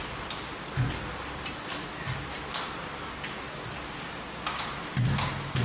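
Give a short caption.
Handling noises: scattered light clicks and soft knocks.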